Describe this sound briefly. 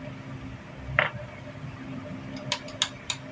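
Metal pistol parts being handled during a barrel fitting.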